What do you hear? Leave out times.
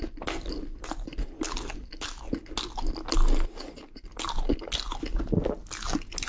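A person biting into and chewing cream puffs close to the microphone, the crisp choux pastry shells crunching in many short, irregular bites and chews.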